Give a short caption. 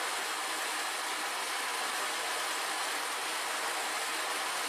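Milling machine resurfacing a Peugeot-Citroën 2.0 HDi cylinder head, its face-milling cutter spinning across the deck: a loud, steady machining noise with a thin high whine.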